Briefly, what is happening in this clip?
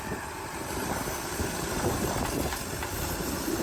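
Backhoe loader's diesel engine running under load as its front bucket shoves a mound of soil, with scattered knocks.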